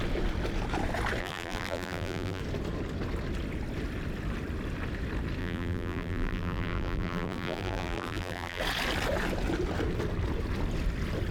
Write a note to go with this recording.
Amble Pier ... pattering waves ... a structure under the pier separates a lagoon from the main stream of water ... incoming waves produce this skipping effect by lapping the metal stancheons ... two fishing boats disrupt the pattern ... then it returns ... recorded using a parabolic reflector ... just fascinated by this ...